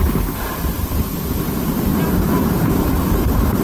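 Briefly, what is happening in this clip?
Skis sliding and scraping over groomed snow on a downhill run, with irregular clicks and scrapes from the ski edges over a low, fluctuating rumble of wind on the microphone.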